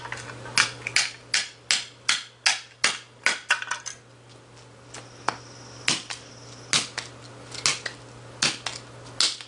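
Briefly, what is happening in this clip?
Claw hammer striking the plastic remains of a hairdryer on concrete.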